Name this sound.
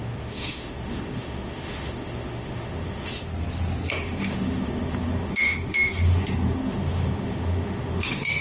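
stick blender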